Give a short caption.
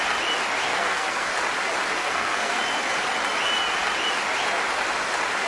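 Large audience applauding steadily and unbroken for a new world champion.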